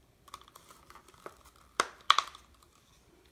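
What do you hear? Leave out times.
A thin plastic cup crinkling and clicking as it is gripped and handled.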